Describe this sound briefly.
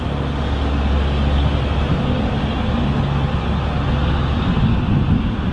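Diesel engine of the NS 41 'Blauwe Engel', a vintage diesel-electric railcar, running as the train sets off.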